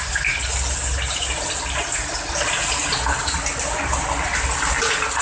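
Hot oil sizzling steadily in a kadai as sliced onions are tipped into a tempering of chillies and curry leaves and stirred, with small crackles throughout.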